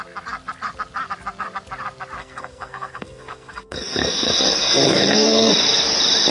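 Duck quacking: a fast run of short, soft quacks, then from about halfway a sudden, much louder stretch of harsher honking calls over a steady high hiss.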